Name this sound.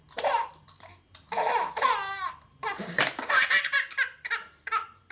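baby laughter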